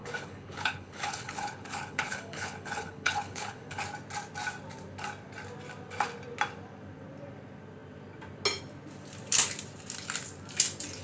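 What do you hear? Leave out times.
A plastic spatula stirring whole cinnamon bark, cardamom pods and dried red chillies around a nonstick pan as they are toasted until just crisp for a spice mix. The spices rattle and scrape in quick strokes, pause briefly.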